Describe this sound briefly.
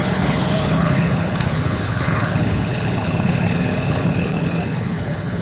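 A steady, loud low mechanical drone, as of an engine running.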